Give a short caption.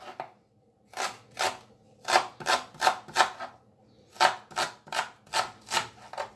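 Kitchen knife slicing a leek on a plastic cutting board.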